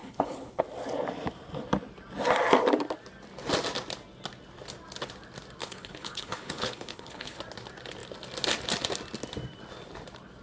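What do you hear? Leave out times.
A large plastic cereal bag crinkling and crackling in irregular bursts as it is handled and opened.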